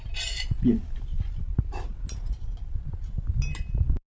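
Metal spoons and forks clinking and scraping against ceramic dishes at a dinner table, in a run of scattered short clinks. A brief low murmur comes about a second in.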